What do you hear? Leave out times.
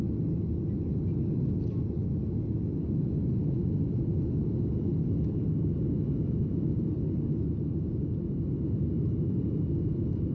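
Steady low roar inside the cabin of a Boeing 737 climbing just after takeoff: its jet engines at climb power mixed with rushing airflow, heard from a seat beside the wing.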